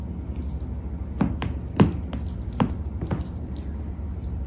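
Feather wand cat toy shaken and batted at by a kitten: faint rattling with a few soft taps, the sharpest about two seconds in, over a low steady hum.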